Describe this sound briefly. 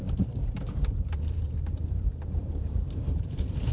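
Car driving: a steady low rumble of engine and road noise heard from inside the cabin.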